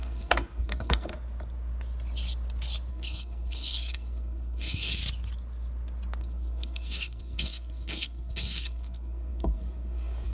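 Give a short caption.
Chunky woody colour pencil rubbed and scratched back and forth over painted paper.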